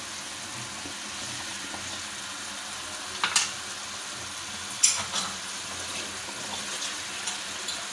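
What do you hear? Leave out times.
Spice-paste masala with slit green chillies bubbling and sizzling in oil in a frying pan, a steady hiss as it cooks down. A few sharp clicks stand out.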